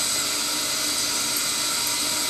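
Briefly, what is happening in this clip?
A thin stream of tap water running steadily into a stainless steel kitchen sink, with a few sharp ticks.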